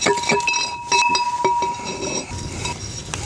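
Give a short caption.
A pestle pounding spices and herbs in a metal can used as a mortar.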